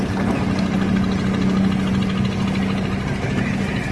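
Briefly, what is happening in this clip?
Light water sloshing around a man wading in a river with plastic bottles, with a few small clicks.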